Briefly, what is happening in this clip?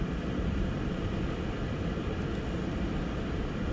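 Steady low rumble of a car's engine and tyres heard from inside the cabin while driving slowly on a snowy road.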